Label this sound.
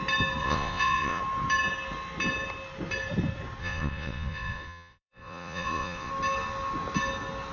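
steam locomotive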